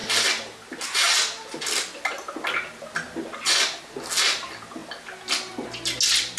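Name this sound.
gulping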